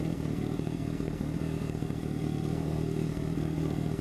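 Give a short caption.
A 2013 Kawasaki ZX-6R 636 inline-four running through a Racefit slip-on exhaust. It is held at raised revs with the pitch slowly climbing.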